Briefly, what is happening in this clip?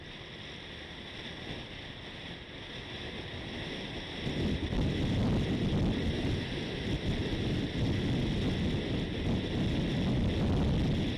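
Wind and road noise on a moving action camera's microphone.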